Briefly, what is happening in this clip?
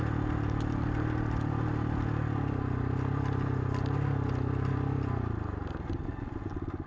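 Mitt 278 125cc scrambler's single-cylinder engine pulling along a rough dirt track.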